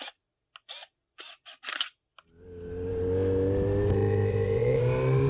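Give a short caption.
A quick string of about eight short camera-shutter clicks.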